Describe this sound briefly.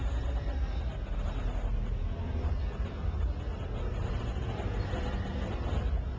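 Loud, steady din of a crowded exhibition hall, dominated by a deep low rumble with crowd chatter mixed in.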